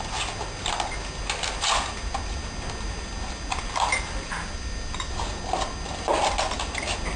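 Dog gnawing on a chew: irregular crunching and clicking bites every second or two, with a louder low thump near the end.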